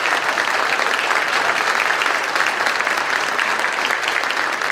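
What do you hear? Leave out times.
Audience applauding: steady clapping from many hands at once.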